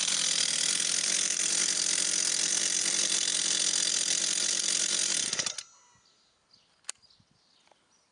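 Stihl 036 two-stroke chainsaw running steadily at high revs, then switched off: the engine cuts out abruptly about five and a half seconds in. A single sharp click follows a little over a second later.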